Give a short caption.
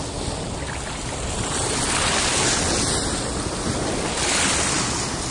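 Small sea waves washing over a stony shallow shore.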